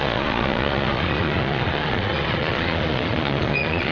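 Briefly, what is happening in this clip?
Diesel engines of heavy vehicles running with road noise, a steady deep hum.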